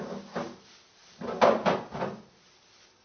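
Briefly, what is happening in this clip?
Kitchen clatter.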